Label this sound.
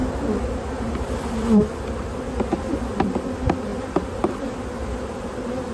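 honeybees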